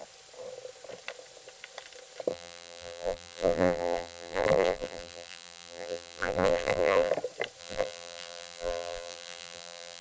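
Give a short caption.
Underwater sound through a camera housing: a steady, muffled water noise.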